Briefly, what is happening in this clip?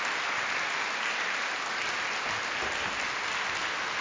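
Audience applauding.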